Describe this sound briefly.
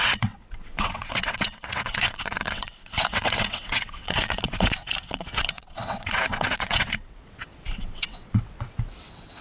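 Baby striped skunks scratching and rubbing at the camera right against its microphone.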